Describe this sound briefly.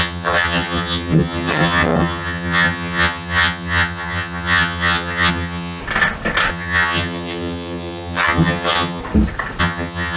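Ratchet wrench clicking in short irregular runs, with clinks of the socket and extension, as a spark plug is worked loose.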